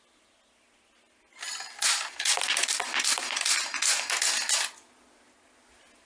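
A rapid, irregular string of loud, sharp plastic clicks and clacks from the motorized LEGO Technic tank's mechanism, starting about one and a half seconds in and lasting about three seconds.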